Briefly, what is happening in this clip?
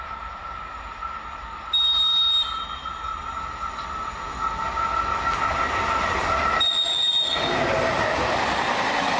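Czechoslovak E499.0 'Bobina' electric locomotive hauling a passenger train through a station; the train's noise builds steadily as it approaches. It sounds short high-pitched whistle blasts in greeting.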